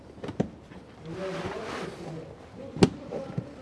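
Plastic cabin air filter cover being fitted and closed on its housing: light clicks and a rustling scrape, then one sharp snap about three seconds in.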